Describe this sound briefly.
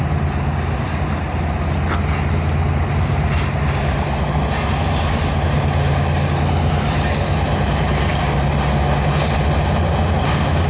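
TGM23V diesel shunting locomotive's engine running steadily as it hauls a rake of hopper wagons, with the rumble and clatter of the wagon wheels on the rails growing louder as the wagons roll close.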